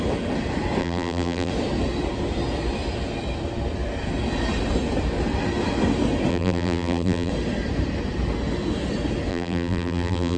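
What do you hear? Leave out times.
CSX freight train's cars rolling past at close range: a steady, loud rumble of steel wheels on the rails that holds for the whole stretch.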